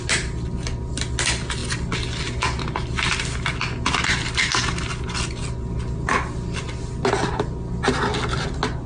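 A small cardboard box of press-on nails being handled and opened by hand: rustling and tearing of the packaging with scattered sharp clicks.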